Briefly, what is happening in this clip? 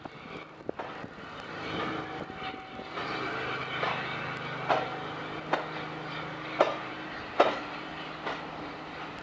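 Steam train pulling out of the station: the locomotive's exhaust beats carry on as it draws away, and its coaches roll past close by, steadily louder.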